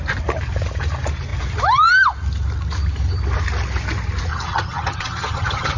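Shallow creek water trickling and splashing as a Labrador puppy wades through it and a child slaps the water with a stick. About one and a half seconds in comes one loud, short cry that rises and falls in pitch.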